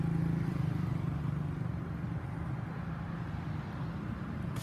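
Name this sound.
vehicle engine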